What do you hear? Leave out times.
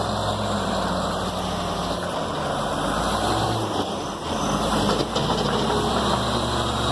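Diesel engine of a Hyundai HL740-9S wheel loader running as the machine drives over dirt.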